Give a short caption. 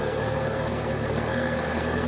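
Kubota B2441 compact tractor's three-cylinder diesel engine and the fan of the blower sprayer it drives, running steadily while spraying, heard up close.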